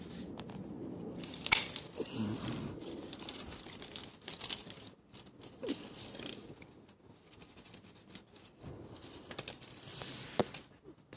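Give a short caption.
Rustling and crackling of leaves and twigs being handled in a lemon tree, with irregular snaps.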